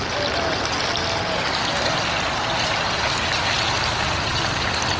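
Chicken fried steaks deep-frying in hot oil in a cast-iron Dutch oven: a steady sizzling hiss.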